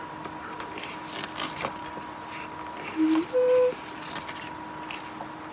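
Thick pages of a hardcover picture book being handled and turned, with faint paper rustles and light taps. About three seconds in, two short hummed notes, the second higher than the first.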